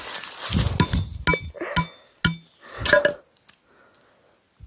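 An almond being cracked open on a flat stone: about five sharp knocks roughly half a second apart, some with a short ringing note.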